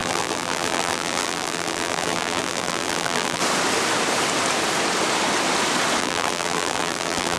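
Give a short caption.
Floodwater rushing down a street, a loud, steady rush of water.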